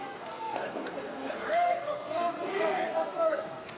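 Several voices calling and shouting over one another, players and spectators at a water polo game, with no single clear talker.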